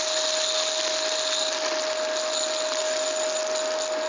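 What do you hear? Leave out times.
Shark upright vacuum cleaner running and sucking up crunchy debris from a rug: a steady motor whine on one pitch under an airflow hiss that swells and eases, with crunching as the debris is drawn in.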